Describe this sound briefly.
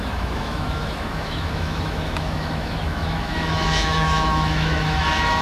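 Airbus A319 airliner on final approach, its jet engines heard from a distance as a steady rumble.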